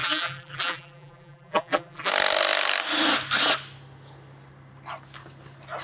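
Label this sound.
power tool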